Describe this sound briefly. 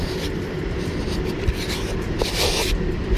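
Irregular knocks, clicks and rattles of handling and tool work under a car, over a steady low hum.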